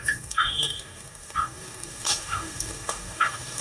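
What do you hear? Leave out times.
Hot oil sizzling as strands of gram-flour omapodi dough are pressed into it.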